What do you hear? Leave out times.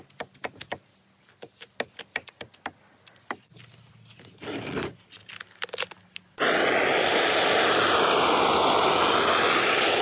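Handheld gas torch on a gas cartridge hissing steadily as it heats bitumen roofing membrane, starting with a click.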